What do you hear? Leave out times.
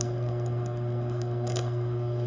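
3D-printed PLA support material snapping off a printed spiral track under pliers.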